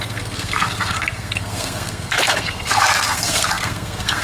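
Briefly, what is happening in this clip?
Hands washing raw duck pieces in salted turmeric water in a steel bowl.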